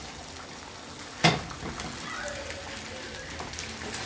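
Beaten eggs sizzling in a hot frying pan, a steady hiss, with one sharp knock about one and a half seconds in.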